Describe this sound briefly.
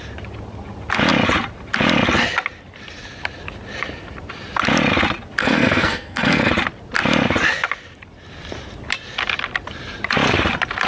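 Recoil starter of an old two-stroke Stihl chainsaw being yanked about a dozen times in short runs of two to four pulls, with pauses between. Each pull turns the engine over briefly but it doesn't catch, even with starting fluid sprayed in.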